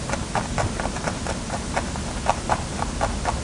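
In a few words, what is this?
paintbrush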